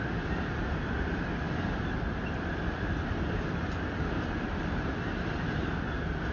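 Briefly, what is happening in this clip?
Jay Peak aerial tram cabin climbing its cables: a steady rumble and hum.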